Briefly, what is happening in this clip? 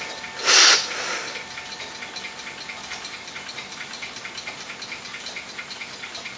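Ship's clock by N.V. Observator, Rotterdam, ticking quickly and steadily.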